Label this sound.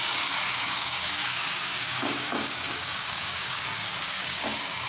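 frying pan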